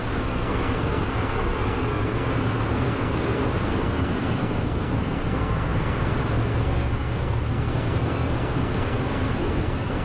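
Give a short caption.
City bus diesel engine idling with a steady hum and a couple of clicks.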